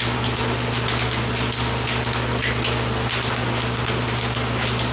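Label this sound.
hair brush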